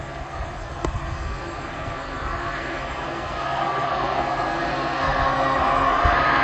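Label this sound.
diesel locomotive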